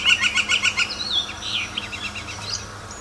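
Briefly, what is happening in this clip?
Several songbirds singing: a steady stream of short chirps and twitters.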